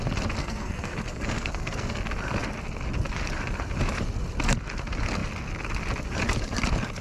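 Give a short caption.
Mountain bike descending a downhill trail.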